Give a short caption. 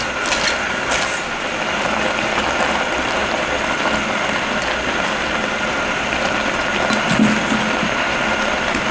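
Chili-paste stew simmering in a pot: steady bubbling and hissing with scattered small pops.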